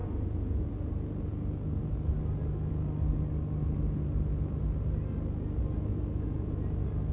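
Steady low hum over a dull, even background rumble from the gymnastics hall, with no distinct events.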